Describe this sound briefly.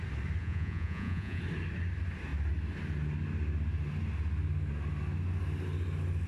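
Diesel locomotive hauling a passenger train past, its engine a steady deep drone, with the noise of the coaches running along the track.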